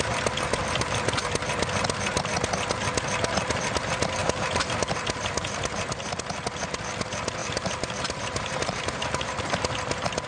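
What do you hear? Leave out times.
Small vintage stationary engines running with a rapid, even firing beat.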